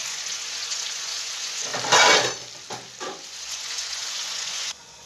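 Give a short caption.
Bone-in chicken pieces frying in hot oil in a karahi: a steady sizzle.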